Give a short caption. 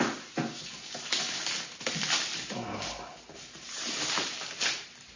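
Clear plastic shrink wrap crinkling and rustling in irregular bursts as it is torn and pulled off a cardboard laptop box, with the box being handled.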